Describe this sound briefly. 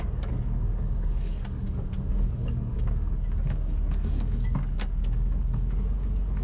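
Heavy tipper truck's diesel engine running steadily, heard from inside the cab, with many light clicks and rattles.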